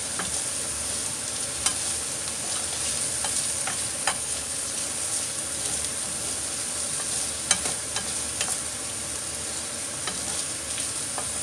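Ground beef and sliced onions sizzling in a frying pan, a steady hiss, while an orange plastic spoon stirs them. The spoon scrapes and taps the pan in a few short clicks, the loudest about seven and a half seconds in.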